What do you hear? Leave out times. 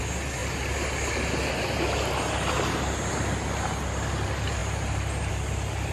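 Shallow seawater lapping and washing over a sandy, rocky shore, with a steady low rumble underneath.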